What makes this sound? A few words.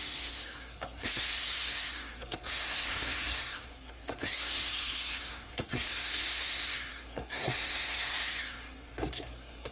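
electric screwdriver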